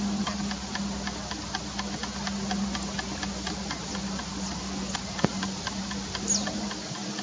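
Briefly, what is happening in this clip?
A few faint, short, high falling peeps of a mallard duckling.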